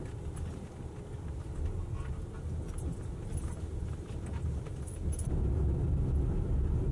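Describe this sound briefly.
Road and engine noise inside a Jeep's cabin while driving: a steady low rumble with light rattling and jingling.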